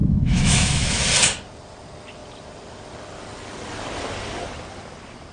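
Window roller shutter being pushed up, heard as a rush of noise lasting about a second, over a loud low rumble that cuts off with it about one and a half seconds in. Then soft steady hiss.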